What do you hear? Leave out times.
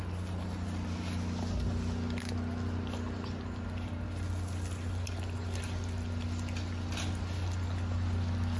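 Several cats crunching dry kibble, short crisp crunches scattered over a steady low hum.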